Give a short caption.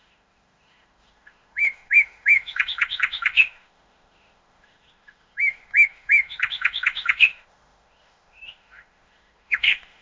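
A songbird singing.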